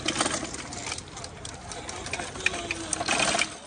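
A hand truck rolling across asphalt, its wheels and the heavy all-metal machine-gun model it carries rattling and clattering steadily. The sound cuts off suddenly near the end.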